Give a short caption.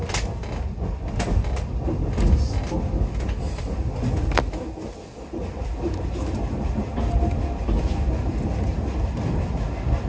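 A heritage railway train running along the track, with a steady low rumble from the wheels on the rails and a few sharp clicks as the wheels pass over rail joints.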